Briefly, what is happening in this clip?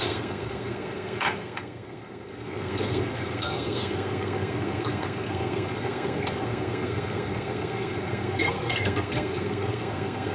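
A spatula stirring and tossing fusilli with prawns and squid in cream sauce in a metal wok: soft scraping broken by sharp clanks of the spatula on the pan at irregular intervals, over a steady background hum.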